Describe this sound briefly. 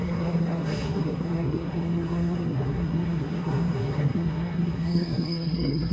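Toronto Rocket subway train arriving at an underground platform and braking to a stop.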